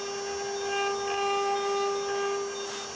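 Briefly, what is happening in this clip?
Spindles of a six-head CNC router running with a steady high-pitched whine while their bits carve wood, with the noise of the cutting underneath.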